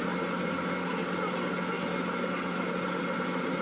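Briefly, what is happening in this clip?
Commercial bakery dough mixer running steadily as it kneads a large batch of bread dough, a constant machine hum.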